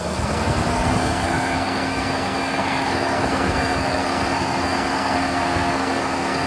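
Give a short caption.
Subaru kei car engine idling in the open engine bay.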